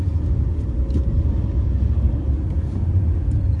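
Steady low rumble of a moving car, heard from inside its cabin.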